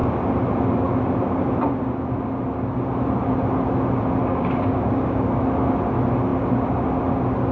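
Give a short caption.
Steady, loud drone of drilling rig machinery on the rig floor: a constant low hum with a fainter, higher tone that comes and goes.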